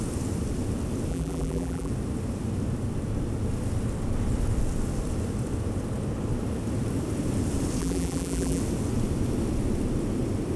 lancken-granitz: neuensiener see - the city, the country & me: reed stirred by the wind
dry reed stirred by the wind during storm
the city, the country & me: march 7, 2013
Lancken-Granitz, Germany, 7 March 2013, ~18:00